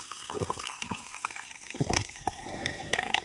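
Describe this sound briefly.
Close-miked drinking: gulps and swallows of a cold drink from a glass with ice, with small liquid and ice sounds.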